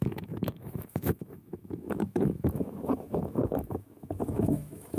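Handling noise from a phone's microphone: irregular bumps and knocks, with the rain jacket's fabric rubbing against it as the phone is moved and set in place.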